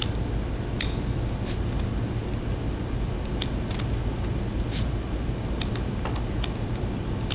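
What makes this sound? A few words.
putty knife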